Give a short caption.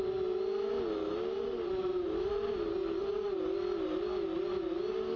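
Motors and propellers of an FPV aircraft, heard from its onboard camera.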